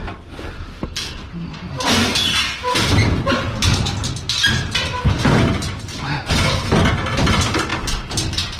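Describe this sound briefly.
Irregular knocks, scrapes and thuds as a heavy salvaged item is shoved and wrestled into a vehicle. A man's straining, voice-like grunts are mixed in.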